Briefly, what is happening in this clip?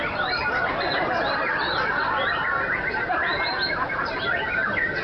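Many caged songbirds singing at once, a dense overlapping chorus of chirps, trills and whistled phrases from competition birds hung side by side.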